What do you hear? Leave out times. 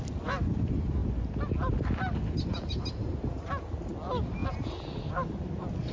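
A flock of Canada geese honking.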